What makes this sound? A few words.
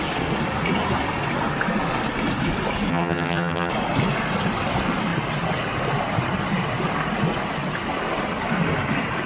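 running water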